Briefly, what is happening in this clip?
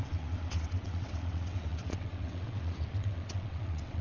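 Diesel switcher locomotive running slowly as it approaches: a steady low rumble with faint engine tones above it. Scattered sharp clicks are heard over it.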